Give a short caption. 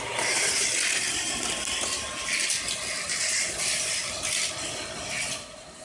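A couple of sharp plastic clicks as a die-cast toy car is taken off a plastic playset.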